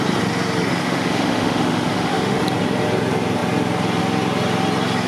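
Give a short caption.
A small engine running steadily at a constant speed, an even drone that does not change.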